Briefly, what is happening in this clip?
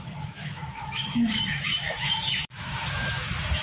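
Birds chirping over steady outdoor background noise.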